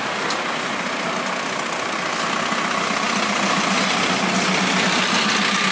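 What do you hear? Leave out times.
A car passes close by at low speed.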